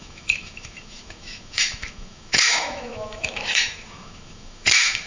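Titanium liner-lock flipper knife (American Blade Works Model 1) being flipped open and closed, its blade running on ceramic caged bearings: five sharp metallic clicks about a second apart, the first faint, with the 'shaklunk' of the blade snapping out and locking.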